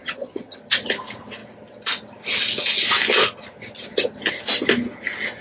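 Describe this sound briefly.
Close-up mouth sounds of eating a juicy peach: irregular wet smacks and clicks of biting and chewing.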